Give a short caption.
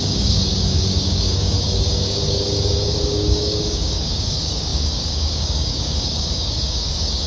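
Steady high-pitched insect chorus over a low rumble.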